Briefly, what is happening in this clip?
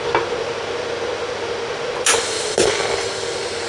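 TIG welding arc tacking a corner of a cast-metal mower transaxle cradle with stainless filler rod: a steady hiss over a constant hum, broken by a few sharp clicks.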